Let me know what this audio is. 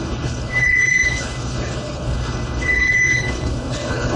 Sound effects > Other mechanisms, engines, machines
Commercial Restaurant Oven Alarm
Oven alarm beeping at a Taco Bell restaurant in the kitchen. Hustle and bustle of the general atmosphere can also be heard.